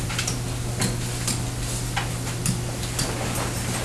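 Scattered light clicks and taps, irregular and a few a second, over a steady low electrical hum.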